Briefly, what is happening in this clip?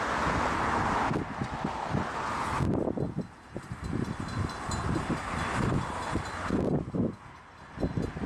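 Wind buffeting the microphone in loud, irregular gusts, over the low sound of slow-moving diesel passenger trains.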